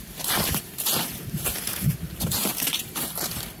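Crunching of crusted snow and ice in a run of short, irregular strokes, about two a second.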